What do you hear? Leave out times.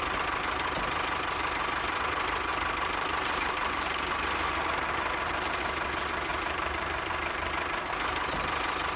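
Steady engine running sound of the miniature tractor as it moves through the mud, unbroken, with a few faint clicks.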